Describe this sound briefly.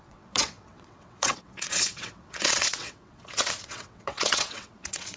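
Slime being pressed and squeezed by hand, giving off sharp wet clicks and pops as trapped air bursts out.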